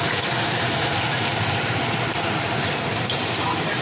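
Marinated chicken pieces deep-frying in hot oil in an aluminium kadai: a steady sizzle with a few sharp pops.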